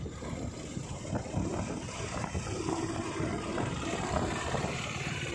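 A vehicle driving along a road: steady engine and road noise with wind rumbling on the microphone.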